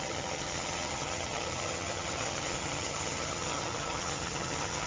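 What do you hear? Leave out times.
A wooden fishing boat's inboard engine running steadily while the boat is under way, a loud, even low drone.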